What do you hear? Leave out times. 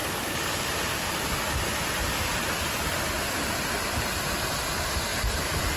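Large garden water fountain splashing: a steady, even rush of falling water.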